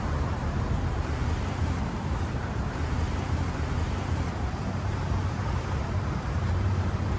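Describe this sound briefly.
Steady city street traffic, with a low hum of vehicle engines running and passing.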